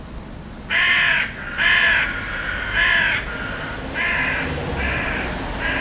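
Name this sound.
bird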